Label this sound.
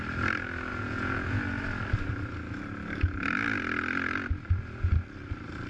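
ATV engine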